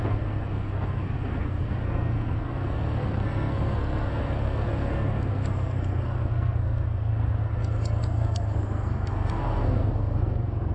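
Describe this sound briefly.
Small motorbike's engine running steadily under way, with road and wind noise.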